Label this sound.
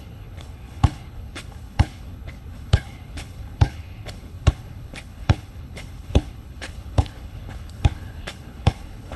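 basketball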